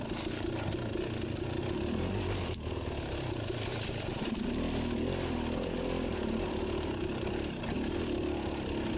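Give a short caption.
Enduro dirt bike engine heard on board, its revs rising and falling as it is ridden.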